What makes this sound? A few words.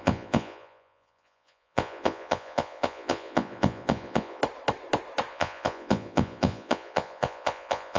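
hammering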